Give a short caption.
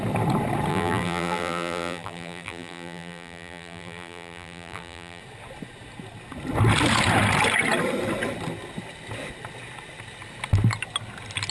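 Scuba diver's regulator underwater.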